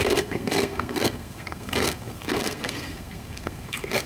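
Chewing of dense fried pork rinds heard close to a clip-on microphone: a run of about six crisp, irregular crunches over the first three seconds, then they stop.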